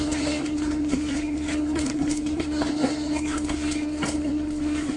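Couscous grains pouring from a dish into an aluminium couscoussier steamer basket, making faint scattered light ticks, over a steady low hum.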